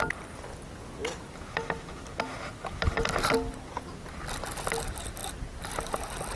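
Camera handling noise: a sharp knock just after the start, then scattered clicks and scrapes with a cluster around three seconds in, as the camera is moved and cloth rubs near the microphone.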